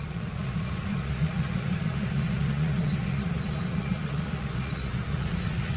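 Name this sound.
train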